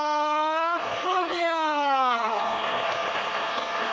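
Boxing ring announcer's drawn-out call of a fighter's surname. He holds one note for about a second, then stretches the last syllable into a long note that falls in pitch for about two seconds. Crowd cheering and applause run underneath.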